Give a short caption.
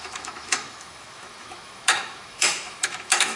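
Irregular clicks, taps and light rattles of hands handling and fitting wiring around an electric fan controller in a car's engine bay.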